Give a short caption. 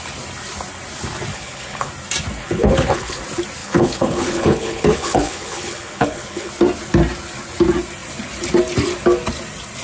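Water running from a kitchen tap into a sink, a steady rush.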